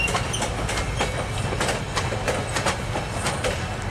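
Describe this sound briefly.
Passenger train rolling slowly past, wheels clicking steadily over the rail joints with a thin high wheel squeal.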